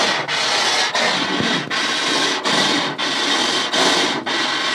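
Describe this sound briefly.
Water jet from a hose spray nozzle hissing against a screen-printing mesh, washing out the emulsion to clear the stencil.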